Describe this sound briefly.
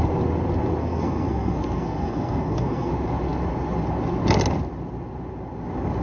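Car cabin noise while driving: a steady low rumble of road and engine.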